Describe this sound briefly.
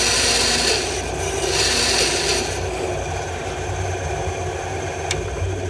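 Small bandsaw running steadily.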